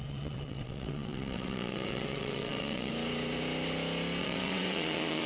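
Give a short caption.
Race car V8 heard from inside the cabin of a Chevrolet Monza, running hard at speed.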